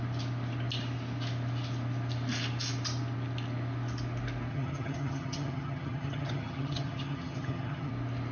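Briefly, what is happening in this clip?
Eating sounds at a seafood meal.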